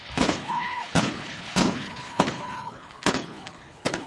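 Aerial firework shells bursting in the sky: about seven loud bangs at irregular intervals, each fading away, with faint whistle-like tones between some of them.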